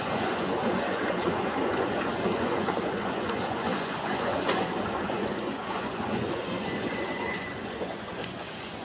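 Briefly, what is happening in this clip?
Outdoor plaza ambience made mostly of a portable generator's steady mechanical running, with a faint high steady tone above it. Scattered light clicks and knocks come from tent-dismantling work.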